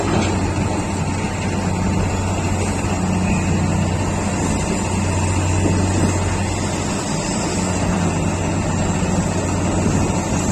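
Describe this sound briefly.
Heavy diesel engines of a Komatsu PC1800 hydraulic excavator and a Caterpillar 777D mining haul truck running steadily, the low engine note swelling and easing as the excavator works.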